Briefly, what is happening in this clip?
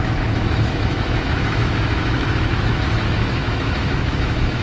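Diesel engine of a County four-wheel-drive tractor running steadily under load while pulling a mounted reversible plough through stubble. A deep, even rumble.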